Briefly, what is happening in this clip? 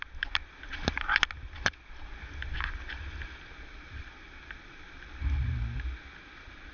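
Whitewater rapids rushing around a kayak, with paddle splashes and water slapping close to the camera.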